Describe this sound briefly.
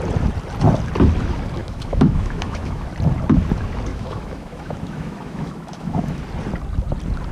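Kayak paddle strokes.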